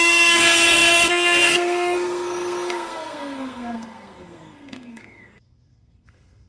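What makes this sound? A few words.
power tool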